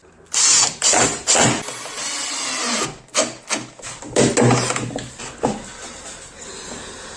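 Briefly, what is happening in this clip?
Makita cordless drill running briefly as it drives a screw.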